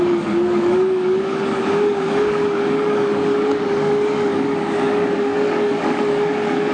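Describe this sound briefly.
Tractor-drawn atomizer sprayer at work: the tractor's diesel engine and the sprayer's fan blowing out disinfectant mist, a steady rushing noise with a strong tone that creeps slowly up in pitch.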